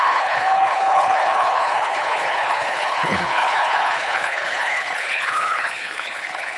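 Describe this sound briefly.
Large audience applauding and cheering.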